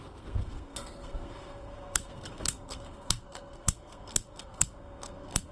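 A gas igniter clicking over and over, about twice a second and a little unevenly, as someone tries to light a propane burner to pull gas through the lines. No flame catches: the gas is not flowing yet.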